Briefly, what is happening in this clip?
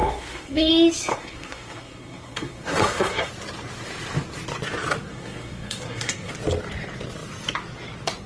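A child's voice talking softly in two stretches, with scattered clicks and knocks from plastic thread cones and the cardboard box being handled.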